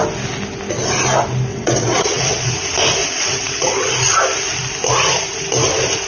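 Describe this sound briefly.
Spatula scraping and knocking against a kadai in irregular strokes as chopped banana stem is stir-fried, with a steady sizzle of oil underneath: the dry-frying stage after the cooking water has boiled off, browning the thor.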